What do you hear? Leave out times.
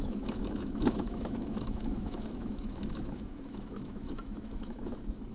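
Off-road mobility scooter driving over rough, bumpy grass and mud.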